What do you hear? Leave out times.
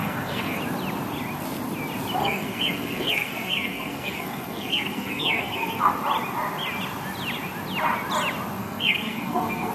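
Wild birds chirping and singing, many short high chirps scattered throughout.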